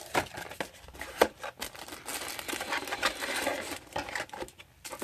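Plastic bag crinkling and rustling as a bagged HDMI cable is handled, with irregular light clicks and taps from the cardboard box packaging.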